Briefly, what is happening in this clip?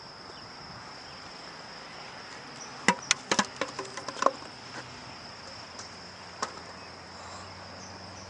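Steady high-pitched trilling of insects outdoors.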